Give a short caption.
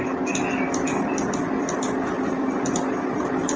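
A few faint, scattered clicks from a computer mouse and keyboard over a steady low hum.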